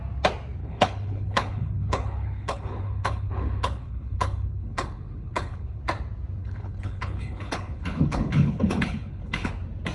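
A steady series of sharp knocks, about two a second, like hammer strikes on a construction site, over a low steady rumble.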